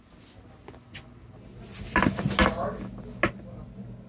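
Handling knocks and clicks on a hard tabletop: a quick cluster of sharp knocks about halfway through, then one more sharp click, with faint voices in the background.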